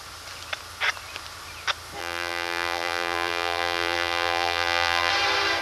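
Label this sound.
train horn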